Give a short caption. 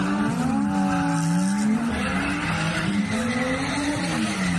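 Nissan Silvia S15 drifting in tight circles.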